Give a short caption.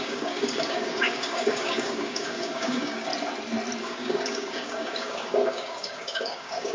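Tap water running into a washbasin: a steady rush with scattered splashes and drips.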